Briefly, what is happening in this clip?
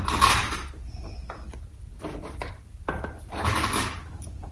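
Quilting-cotton fabric rustling as it is folded and handled, with the plastic clicks of sewing clips being put on; irregular short rustles and clicks.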